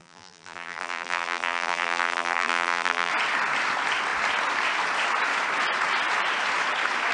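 Audience applauding, rising from near silence about half a second in and then going on steadily.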